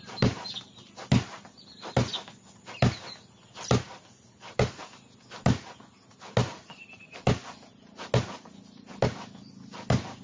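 Roundhouse kicks (mawashi geri) striking a padded kick target strapped to a tree trunk: a sharp smack a little more than once a second, fourteen evenly spaced strikes.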